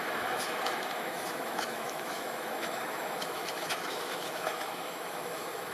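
Steady outdoor background hiss with a few faint clicks scattered through it.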